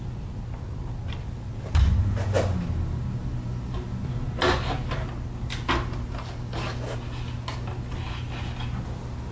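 A few light clicks and knocks from a hard 3D-printed plastic RC car body being handled and set down onto its chassis, the sharpest knock about halfway through.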